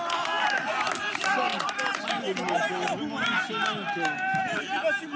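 Several people on the pitch shouting and calling out over one another, celebrating a goal, with scattered sharp clicks through it.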